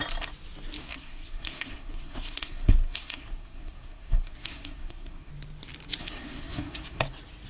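Small clicks and taps of a hex-bit screwdriver driving a stainless cap screw into a plastic handheld case while the case is handled, with one sharper knock about two and a half seconds in.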